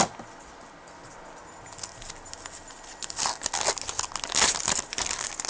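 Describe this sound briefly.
Trading cards handled with gloved hands: rustling and light clicks as the cards are slid, sorted and stacked.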